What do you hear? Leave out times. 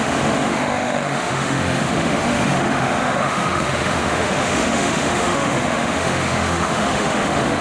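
A pack of quarter midget race cars with Briggs & Stratton Animal single-cylinder four-stroke engines, running hard around a small oval. The engines blend into a loud, continuous buzzing drone whose pitch wavers as the cars lap.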